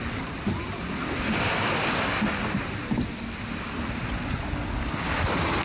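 Water washing against the hull of a small sailing catamaran under way, swelling about one and a half seconds in and again near the end.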